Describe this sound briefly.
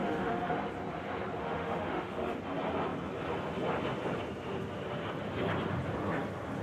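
Jet engines of two military jets passing overhead together: a loud, steady rumbling roar.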